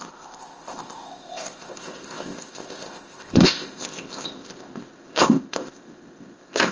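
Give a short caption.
Foam squishy toys being stirred and squeezed by hand in a plastic bowl: faint rustling broken by a dozen or so sharp taps and knocks at irregular intervals.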